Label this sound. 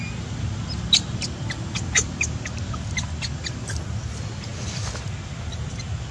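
monkey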